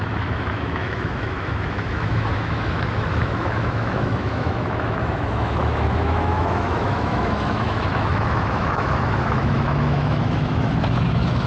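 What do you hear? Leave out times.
Boeing 737-800's CFM56 jet engines running on the ground: a steady jet rumble with wind on the microphone.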